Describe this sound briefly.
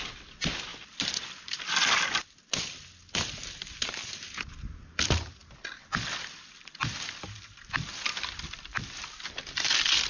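Axe chopping into wood: a string of irregular heavy strikes, with cracking and snapping of dry branches in between.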